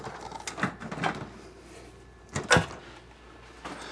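A few light knocks and clatter of objects being handled and moved, with one sharper clack about two and a half seconds in.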